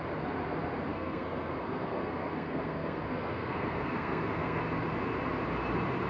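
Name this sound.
bus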